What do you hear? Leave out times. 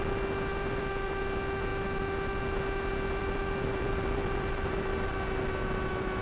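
Electric motor and propeller of an FPV model aircraft whining at a steady pitch under constant throttle, heard through the onboard camera's microphone with steady rushing noise underneath.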